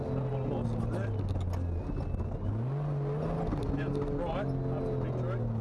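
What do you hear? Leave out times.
Turbocharged Nissan GQ Patrol's TB42 straight-six petrol engine revving up and dropping back again and again as the truck is driven over a rough dirt track, with frequent knocks and rattles from the body.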